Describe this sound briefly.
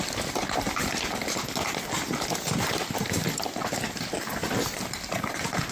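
Horses' hooves clopping on a rocky dirt trail at a walk.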